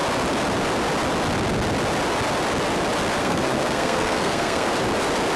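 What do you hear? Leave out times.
Steady rushing noise of wind and heavy rain on a car driving along a wet motorway, with tyre spray.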